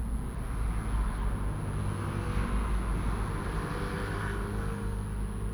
北部橫貫公路40號, Fuxing Dist., Taoyuan City - In the small temple
In the small temple, sound of birds
Traffic sound, Chicken cry
Zoom H2nMS+XY